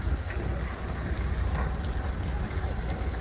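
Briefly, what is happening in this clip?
Pickup truck engine running as it drives slowly down a ship's loading ramp onto the quay, over a steady low rumble.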